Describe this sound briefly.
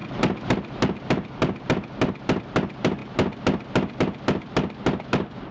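AR-15-style rifle bump-fired from a slide-fire stock.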